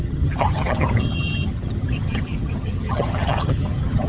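Low wind rumble on the microphone and the water sounds of a narrow wooden canoe being paddled through floating water hyacinth, with a few faint snatches of voices.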